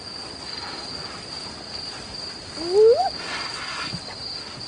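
A hyena gives one short rising whoop about three seconds in, over the steady high trill of crickets.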